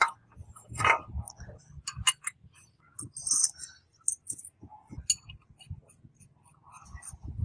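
Light metallic clinks and clicks as a motorcycle steering stem is slid up through the frame's head tube and its bearing cone and nut are set on top, with a few soft handling knocks between them.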